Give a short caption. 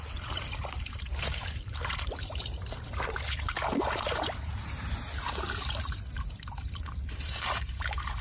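Shallow paddy water sloshing and trickling as a woven bamboo scoop basket is dipped, dragged and lifted dripping, with feet wading through the water. It comes in a series of irregular swells.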